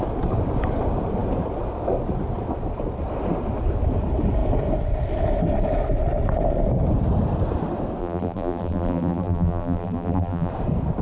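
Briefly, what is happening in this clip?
Wind buffeting the microphone and water rushing along the hull of a Sunfish sailboat moving fast through chop.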